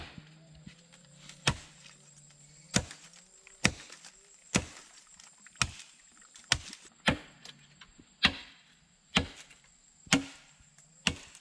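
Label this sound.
machete chopping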